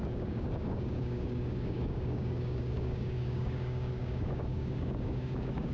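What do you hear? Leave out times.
Motorboat engine running under way, with water rushing along the hull and wind buffeting the microphone.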